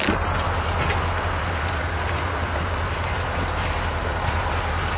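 Diesel locomotive moving slowly through the yard, its engine giving a steady low rumble, with one sharp clank under half a second in.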